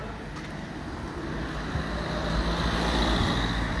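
Street traffic: a small van drives past close by, its engine and tyre noise swelling to a peak near the end, over a steady low traffic rumble.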